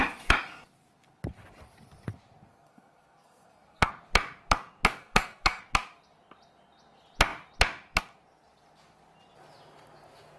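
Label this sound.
wood chopping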